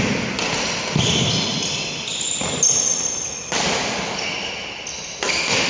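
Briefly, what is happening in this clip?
Badminton rally: sharp racket smacks on the shuttlecock, about eight or nine in quick succession, echoing in a large hall, with short sneaker squeaks on the wooden court floor between them.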